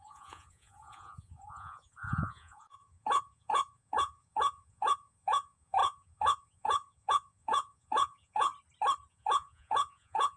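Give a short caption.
Barred rail (tikling) calling.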